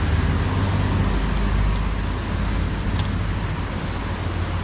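Steady rumble of road traffic with a low hum, and a faint short tick about three seconds in.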